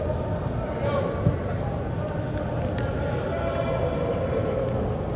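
Indistinct overlapping voices of players and coaches talking and calling out across a large, echoing indoor practice field, with one sharp knock about two and a half seconds in.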